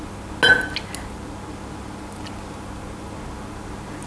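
A single light clink of a metal tablespoon against a ceramic jug about half a second in, with a short ring, and a fainter tick just after; otherwise near-silent room tone.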